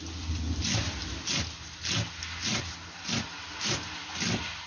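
Kitchen knife chopping beetroot: about eight even, sharp chops, a little under two a second, starting about a second in.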